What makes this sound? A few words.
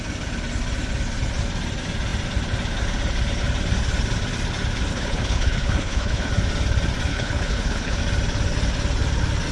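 boat engine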